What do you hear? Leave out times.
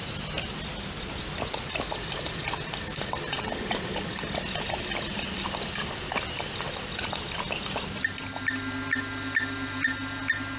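Small birds chirping, with many short, high calls.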